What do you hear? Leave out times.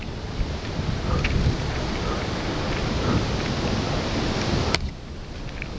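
Steady hiss of water running and splashing over wet rock, with a few sharp clicks.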